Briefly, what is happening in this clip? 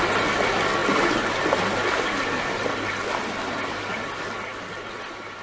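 Running water, a steady rushing and trickling with a low steady hum underneath.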